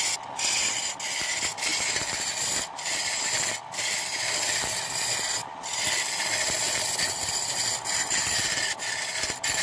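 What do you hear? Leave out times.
Wood lathe running with a hand-held turning chisel cutting a spinning wooden spindle blank: a steady motor hum under hissing, scraping cuts that break off briefly and start again.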